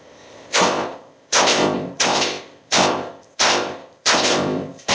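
Revolver firing a rapid string of shots, about one every two-thirds of a second, each crack followed by a short echo in the enclosed range.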